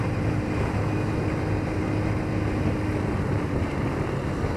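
Yamaha Vixion R 155 VVA's single-cylinder engine running at steady revs while riding, under a steady rush of wind and road noise.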